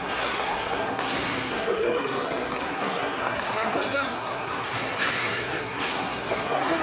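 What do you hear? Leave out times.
Ball hockey play in a large, echoing indoor arena: sharp knocks of sticks, ball and boards over the players' shouting and chatter.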